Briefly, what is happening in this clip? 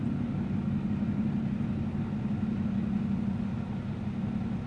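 Steady low drone of distant engines, an even hum with no change in pitch or level.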